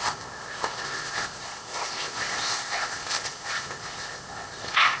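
Paper towel rustling and rubbing against a small wet plastic pod as it is wiped dry, then one sharp click about five seconds in.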